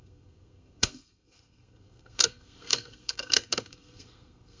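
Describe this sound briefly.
A single suppressed shot from a Savage MKII FV-SR .22LR bolt-action rifle with a Form 1 suppressor firing SK Rifle Match ammunition.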